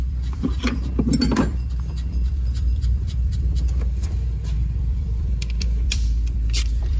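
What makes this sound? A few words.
ratchet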